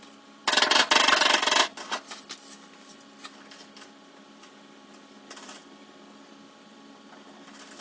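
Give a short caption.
Clicks and taps of a suction-cup dent lifter being set and worked on an aluminium car bonnet.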